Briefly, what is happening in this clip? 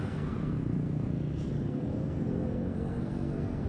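Motorcycle riding in road traffic: a steady engine and wind rumble, with engine pitch rising and falling now and then.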